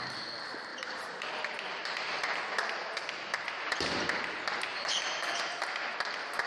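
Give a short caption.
Table tennis balls clicking off bats and tables, irregular quick taps from several rallies at once, over a murmur of voices in a large hall.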